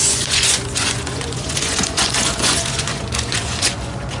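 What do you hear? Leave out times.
Gift-wrapping paper being torn off a cardboard box, ripping and crinkling in a series of rustles.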